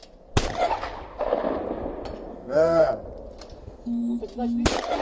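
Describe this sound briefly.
Two shotgun shots at clay targets.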